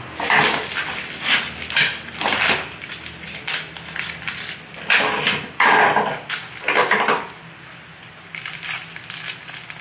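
Irregular clatter and knocks of steel concealed cabinet hinges and loose screws being handled and sorted on a wooden workbench, loudest about five and a half seconds in and quieter near the end.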